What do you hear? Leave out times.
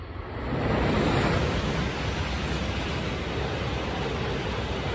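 JR East E5 series Shinkansen trains passing at high speed: a loud, steady rush of air and wheel-on-rail noise.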